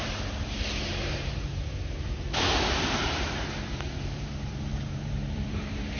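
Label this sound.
sea waves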